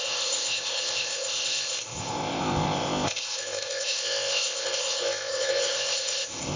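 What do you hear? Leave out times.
Bench grinder running steadily while an iron hammer head is ground on its wheel.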